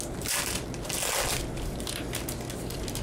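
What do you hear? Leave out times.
A trading-card pack wrapper being torn open and handled: faint rustling.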